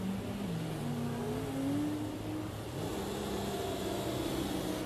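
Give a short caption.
A road vehicle's engine accelerating.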